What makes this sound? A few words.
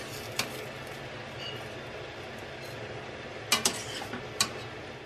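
boiling pot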